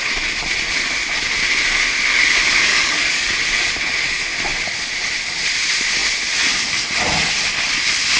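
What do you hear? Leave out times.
Snowboard gliding and carving over packed snow, with wind rushing over the microphone: a steady hiss with a few louder scrapes.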